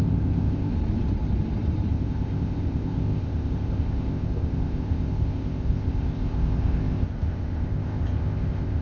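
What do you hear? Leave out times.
Steady low rumble of airflow and engines inside an Airbus A380's passenger cabin on its landing approach, with a faint steady whine above it.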